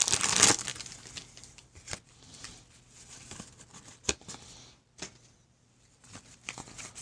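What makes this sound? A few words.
card pack wrapper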